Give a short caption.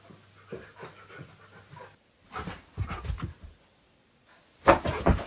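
A husky-malamute panting in quick breaths.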